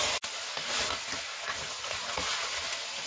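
Chicken pieces browning in hot oil with onions in a steel pot: a steady sizzle that drops abruptly in level a little under half a second in, with a few sharp clicks and pops after.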